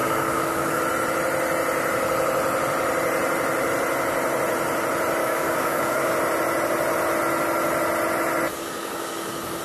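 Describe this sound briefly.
Electric diamond core drill on a rig stand running steadily as it wet-cuts a hole through a concrete floor slab, a constant high motor whine over grinding noise.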